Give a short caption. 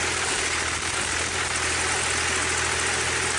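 BJR F5000 tractor engine running at a steady speed while the tractor drives along, heard from the driver's seat, with a strong low hum that stays constant throughout.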